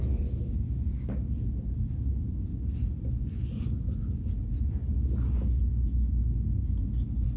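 Rubbing and light clicks from a handheld phone being moved around, over a steady low room rumble.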